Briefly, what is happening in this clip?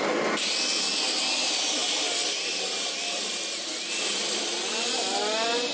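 Handheld electric angle grinder with an abrasive disc grinding a steel part held in a vise.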